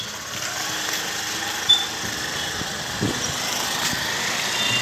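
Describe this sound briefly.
A motor vehicle running, with steady engine and road noise.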